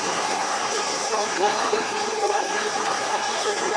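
Electric rack-railway tram climbing, heard from on board: a steady whine from its motors over constant running noise, with a few faint clicks from the car.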